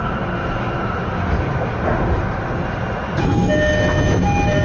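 Tokyo Metro 10000 series electric train running on the rails, heard from inside a passenger car. About two-thirds in, the noise suddenly gets louder and a set of steady ringing tones begins, sounding in short repeated spells.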